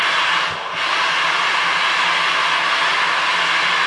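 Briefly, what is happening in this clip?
Steam tank locomotive No. 403 hissing steam steadily while standing.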